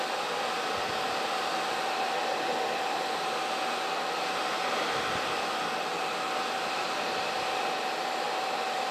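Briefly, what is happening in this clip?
Hand-held hair dryer running steadily: a rushing blow with a steady high whine.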